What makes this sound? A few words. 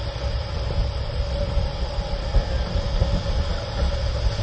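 boat engine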